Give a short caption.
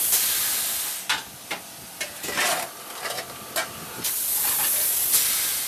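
Steam locomotive cab.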